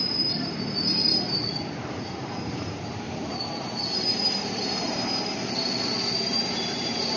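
JR 205 series electric multiple unit rolling along the station platform: a steady rumble of the cars, with a thin high-pitched wheel squeal that comes and goes at first and holds more steadily from about halfway through.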